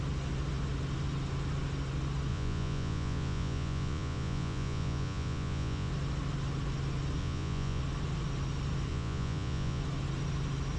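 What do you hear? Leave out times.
Helicopter in flight: a steady, loud drone of engine and rotor with a strong low hum.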